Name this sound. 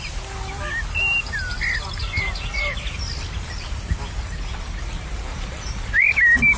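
bird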